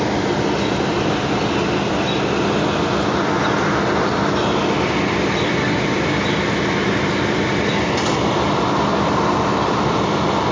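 Steady hum of a fire department ladder truck's diesel engine idling in the street, with one short click about eight and a half seconds in.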